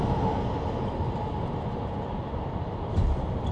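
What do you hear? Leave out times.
Mercedes-Benz Citaro C2 LE city bus with a ZF EcoLife automatic gearbox, heard from the rear seats while driving.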